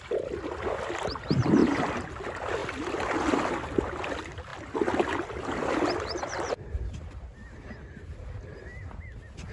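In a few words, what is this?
wading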